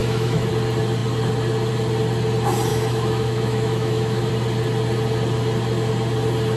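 A steady low machine hum with a buzzing tone, unchanging throughout.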